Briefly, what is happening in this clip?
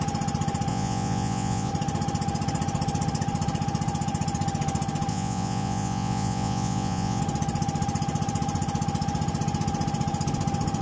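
Outrigger boat's small engine running steadily at cruising speed, a constant drone with a steady whine on top.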